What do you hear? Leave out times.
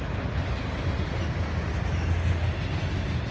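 Autorack freight cars rolling past, steel wheels giving a steady rumble and clatter on the rails.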